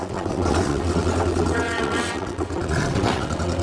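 Škoda rally car's engine revving as the car drives down off a wooden start ramp, with a voice talking over it.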